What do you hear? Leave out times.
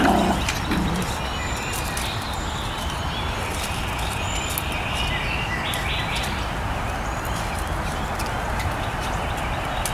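Outdoor ambience.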